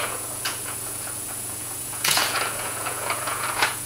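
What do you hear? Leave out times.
Plastic ball rattling and rolling around the tube of a Catit Senses Play Circuit track as kittens bat at it, with irregular clicks and knocks in several short spells.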